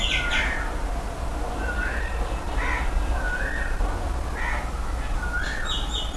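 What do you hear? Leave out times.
Birds calling.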